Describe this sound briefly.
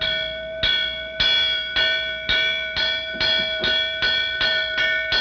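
Small bronze hand bell rung over and over, each stroke a clear ring that carries into the next.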